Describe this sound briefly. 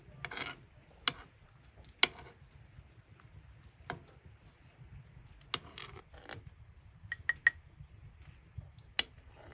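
Cooking utensils and dishes handled during food preparation.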